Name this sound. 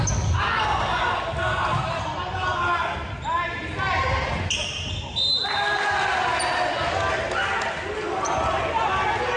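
volleyball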